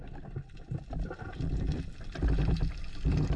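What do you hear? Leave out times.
Underwater sound heard through an action camera's waterproof housing: water rushing and sloshing with a low rumble and an even hiss.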